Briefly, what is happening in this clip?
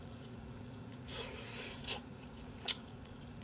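A person chewing and biting into sauced chicken skewers close to the microphone: irregular wet mouth smacks and sharp little clicks, over a steady low hum.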